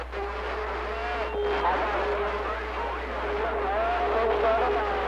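CB radio receiver playing a weak incoming transmission: a faint, unintelligible man's voice buried in static hiss, with a steady whistle-like tone running under it for most of the time.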